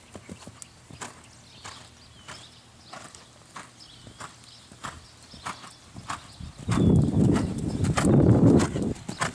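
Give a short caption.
Horse's hooves cantering on a sand arena: a steady run of soft hoofbeats.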